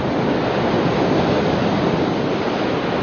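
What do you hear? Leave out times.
Ocean surf washing onto a sandy beach, swelling and easing as the waves come in.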